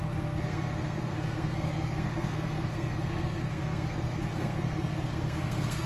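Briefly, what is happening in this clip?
Ford Super Duty pickup's engine running as the truck backs a stock trailer in.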